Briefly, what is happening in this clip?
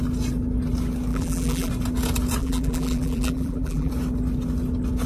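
A steady low hum with a rumble under it, with faint scrapes and clicks of eating from a takeout container.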